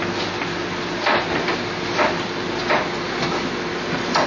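A few sharp, irregular clicks and taps of knife work at a wooden chopping board, the loudest about a second in, over a steady hum.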